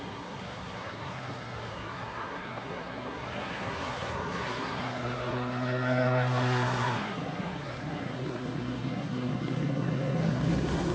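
Jet engines of a Boeing 737-800 (CFM56 turbofans) during touchdown and the landing roll: a steady rumble with a low hum that swells, drops off suddenly about halfway, then builds again toward the end.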